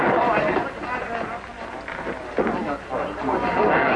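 A single gunshot, loud and sudden, dying away within about half a second, followed by low voices.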